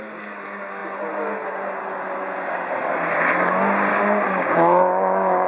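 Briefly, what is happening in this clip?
Rally car engines at speed on a tarmac stage.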